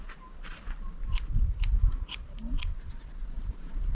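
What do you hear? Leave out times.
Scissors snipping hair, a run of quick, irregular crisp clicks as the hair is cut over a comb.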